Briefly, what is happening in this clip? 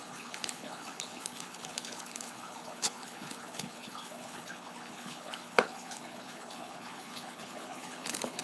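Handling noise as a boxed doll is unwrapped from its cloth: scattered light clicks and taps.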